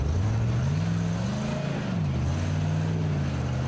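Rock-crawling Jeep CJ's engine revving under load as it climbs a rocky ledge: the revs rise for about a second and a half, fall sharply, then pick up again and hold steady.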